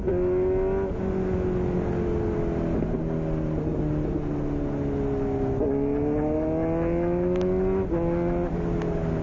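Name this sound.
motorcycle engine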